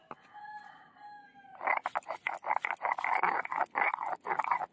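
Ginger being ground on a stone grinding slab (sil-nora) with a stone roller: rhythmic scraping strokes, about three a second, starting about two seconds in. Before the strokes start, a faint drawn-out call is heard.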